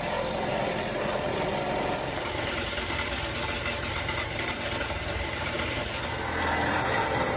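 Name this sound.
angle grinder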